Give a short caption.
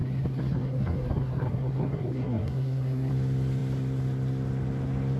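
Motorboat engine running steadily under way, with a constant low hum and wind rushing over the microphone.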